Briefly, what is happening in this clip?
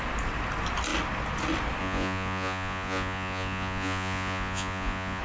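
Close-up chewing of crunchy ridged potato chips.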